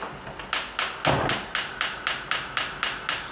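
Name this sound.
gas igniter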